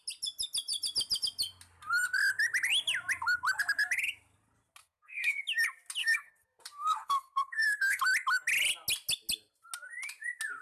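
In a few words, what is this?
shama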